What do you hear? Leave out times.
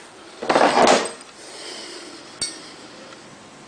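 Metal picking tools clicking and clinking inside an Auno 6+6 lever lock as they are worked in the keyhole.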